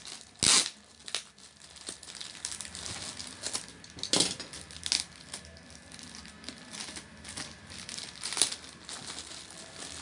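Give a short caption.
Clear plastic bag crinkling and crackling as hands peel and pull it off a cardboard box, with irregular sharp crackles over quieter rustling between.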